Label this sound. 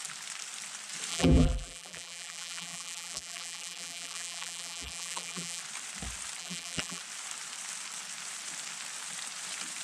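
axe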